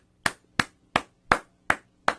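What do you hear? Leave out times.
One person whistling a single held note.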